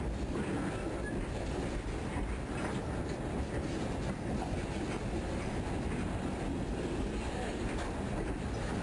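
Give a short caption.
A freight train passing close by.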